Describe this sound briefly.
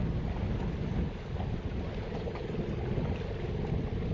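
Wind buffeting the microphone over harbour water.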